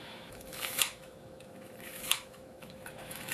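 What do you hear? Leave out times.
Kitchen scissors cutting through the crisp fried batter of a giant sweet-and-sour pork cutlet: a run of irregular crunches and snips.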